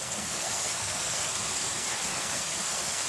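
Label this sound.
stream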